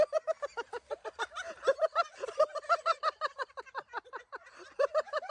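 A person laughing hard: a long, unbroken run of quick, high-pitched laughs, each dropping in pitch.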